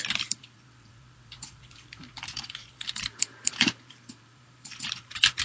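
Scattered computer keyboard and mouse clicks: a few soft taps near the start, a sharper click just before three and a half seconds in and another about five seconds in, over a faint low steady hum.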